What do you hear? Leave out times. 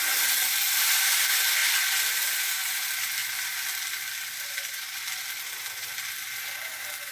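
Chopped greens sizzling as they fry in a small karahi (wok) over a fire, with a steady hiss and the metal spatula scraping the pan now and then as they are stirred.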